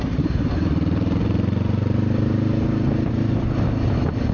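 Motorcycle engine running on the move, its pitch climbing gently about a second in and then holding steady.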